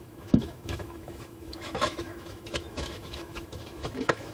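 Spatula pressing and scraping cooked tamarind and dried plum pulp against a steel strainer: scattered soft squelches and clicks, the loudest about half a second in, over a faint steady hum.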